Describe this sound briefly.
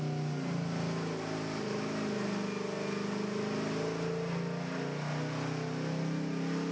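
Chevy 383 cubic-inch small-block V8 stroker on an engine dyno, pulling up from idle under load in a sweep test.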